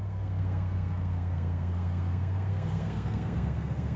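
Steady low rumble of road traffic, a motor vehicle running close by, swelling over the first second and then holding even.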